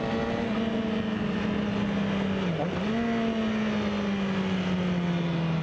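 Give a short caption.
Motorcycle engine heard from the rider's own bike, its pitch climbing under acceleration and dropping sharply at each gear change, several times over, with steady wind and road noise underneath.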